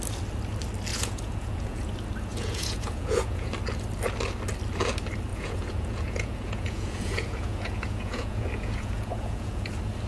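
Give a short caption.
Close-up eating sounds of a fried chicken drumstick being bitten and chewed.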